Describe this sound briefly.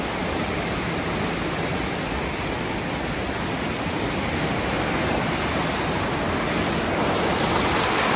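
Swollen, fast-flowing river in flood, rushing and churning in whitewater past a footbridge.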